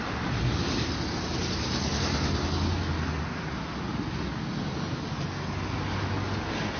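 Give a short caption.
Street traffic: vehicle engines running nearby over a steady roar of passing traffic, with a low engine hum throughout.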